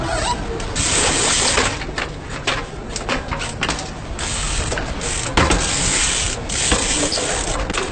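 Trials mountain bike hopping onto a bench and a concrete wall: sharp knocks of tyres and frame landing, with the rear hub's freewheel ticking, over steady noise.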